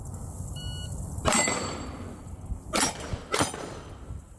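A shot timer beeps once, then a 9mm Glock 45 pistol fires three shots: one about one and a half seconds in, and two more close together about three seconds in. A steel target rings briefly after the first shot.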